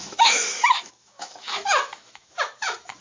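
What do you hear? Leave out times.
A cat scuffling with a small box on carpet, making repeated rustles and light knocks.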